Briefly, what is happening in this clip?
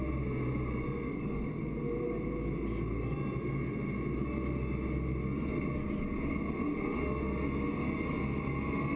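Massey Ferguson tractor engine running steadily under load while pushing a wide front snow plow, heard from inside the cab, with steady whining tones above the engine hum.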